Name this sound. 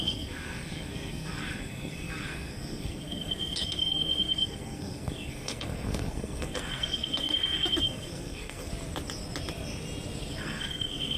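animal call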